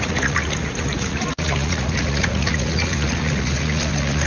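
Floodwater trickling and running, a steady wash of water noise with a low hum underneath. The sound drops out for an instant about one and a half seconds in.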